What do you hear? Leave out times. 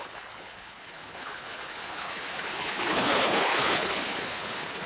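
Sea waves breaking and washing ashore.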